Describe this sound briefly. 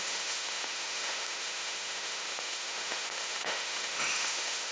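Knife being batoned through firewood with a wooden baton.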